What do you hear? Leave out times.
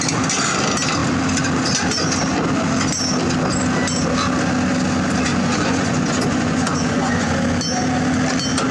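CAT 320D hydraulic excavator's diesel engine running steadily with a constant hum, and its steel tracks clanking as it drives down a truck's loading ramp onto the ground.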